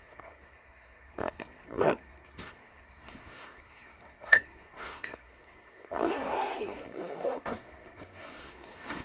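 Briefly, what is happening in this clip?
A Hi-Lift jack's soft carry bag being zipped and packed: zipper pulls and fabric rustling.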